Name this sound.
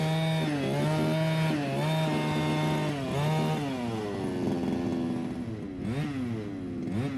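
RC car engine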